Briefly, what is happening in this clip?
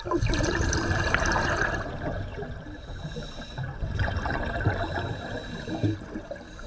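Scuba regulator breathing heard underwater.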